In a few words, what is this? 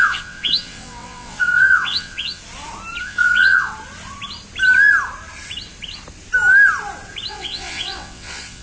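rain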